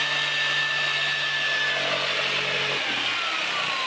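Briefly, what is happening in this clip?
Handheld corded electric jigsaw running and cutting a panel, its motor whining at a steady pitch.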